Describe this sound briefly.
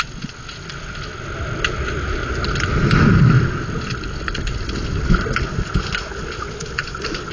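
Sea surge heard underwater just below the surface.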